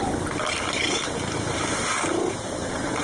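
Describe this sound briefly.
Cat purring steadily while rubbing its face and head against a handheld wire slicker brush, with irregular scratchy strokes as the bristles rake through its fur.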